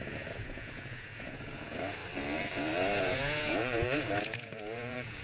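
Dirt bike engine riding a motocross track, revving up and down again and again as the throttle opens and closes. There are a couple of sharp knocks about four seconds in, then a short drop in engine note.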